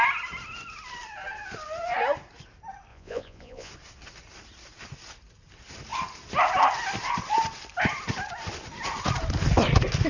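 A dog whining and barking in two spells: one at the start lasting about two and a half seconds, and another around six and a half seconds in.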